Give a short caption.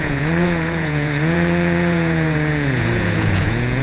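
Blade mQX micro quadcopter's four brushed motors and propellers buzzing in flight, heard close from the camera on its frame.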